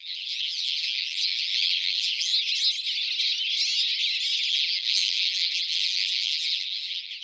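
Common linnet singing: a fast, continuous high twittering of many rapid notes.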